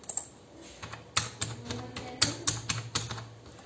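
Typing on a computer keyboard: a few keystrokes, a pause of about a second, then a quick run of keystrokes as a password is typed in.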